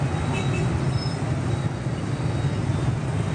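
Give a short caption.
Heavy peak-hour street traffic, mostly motorbikes and scooters with a few cars: many small engines running at once as they stream past, a steady dense noise with no breaks.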